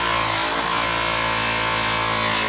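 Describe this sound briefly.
Bench buffer motor running steadily while a metal pinball guide is pressed against its compound-loaded buffing wheel.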